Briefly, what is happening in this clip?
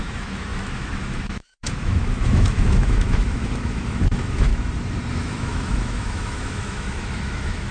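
Low, steady rumble of a car heard from inside the cabin, engine and road noise.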